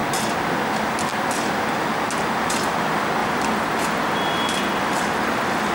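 Berlin U-Bahn train standing at the platform with its doors open, giving off a steady running hum and hiss, with faint sharp clicks now and then.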